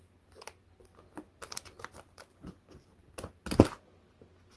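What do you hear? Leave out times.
Sheets of cardstock paper rustling and sliding against each other as they are leafed through by hand, in irregular swishes, a few of them louder.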